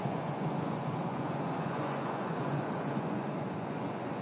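Steady wind rush on the camera microphone mixed with the hum of a Royal Enfield Classic 350's single-cylinder engine, running at a constant highway cruise on a wet road.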